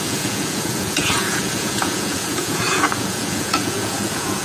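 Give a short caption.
Chopped onions and green chillies frying in oil in a non-stick kadai, a steady sizzle.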